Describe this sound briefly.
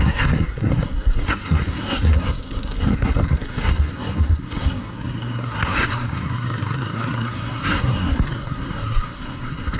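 ATV engines running and revving through deep mud water, rising and falling, with many sharp knocks and clatters along the way.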